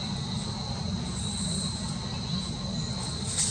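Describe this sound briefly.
Insect chorus: a steady high trill.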